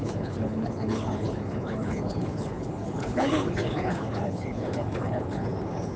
koeln-bonn airport, shuttle
recorded july 18, 2008.
Cologne Bonn Airport, Cologne, Germany